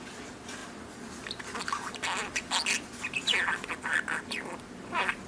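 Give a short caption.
Pet budgerigar chattering in its warbled mimic talk, which the owner captions as "they want to do this, if they could advance belief".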